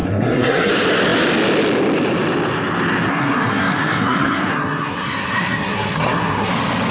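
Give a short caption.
Jet aircraft in flight.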